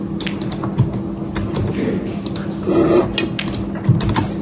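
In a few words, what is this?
clicks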